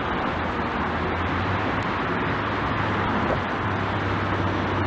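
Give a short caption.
Road traffic going by: a steady wash of tyre and engine noise, with the deeper hum of buses and trucks swelling and fading as they pass.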